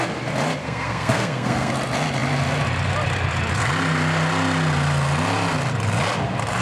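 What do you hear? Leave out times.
Monster truck engines revving hard, rising and falling in pitch in repeated runs as the trucks accelerate and back off on a dirt course.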